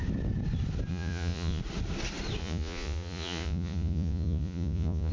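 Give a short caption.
Wind buffeting the microphone.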